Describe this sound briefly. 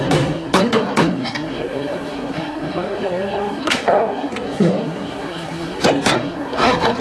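Metal clanks and knocks from a metal lathe's quick-change tool post and toolholders being handled and clamped, in scattered clusters, over a steady hum.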